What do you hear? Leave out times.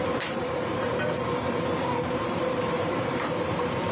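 Forging workshop machinery running with a steady metallic whine.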